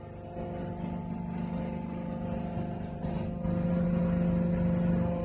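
Hydraulic power unit of a waste paper baler running: a steady motor-and-pump hum with several steady tones. It grows louder about three and a half seconds in.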